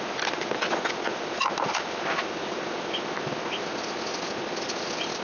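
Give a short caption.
Light clicks and taps of small paint bottles fitted with blending sponges, handled on the table and dabbed onto paper and an ink pad.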